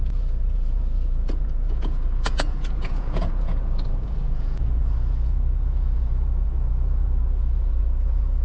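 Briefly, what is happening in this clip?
Mazda Miata's four-cylinder engine heard from inside the cabin, running at low revs as the car drives along.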